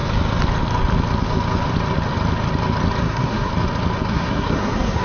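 Outboard motor running steadily at trolling speed, under a steady hiss of rain and wind.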